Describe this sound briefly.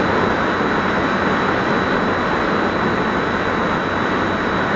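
Steady rush of air over a wing-mounted onboard camera on an RC glider in flight, with a thin high whine held at one pitch.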